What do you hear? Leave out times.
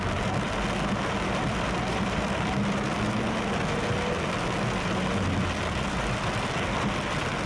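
Heavy rain beating on a car's roof and windscreen, heard from inside the cabin, with the car's engine running underneath as a steady low hum.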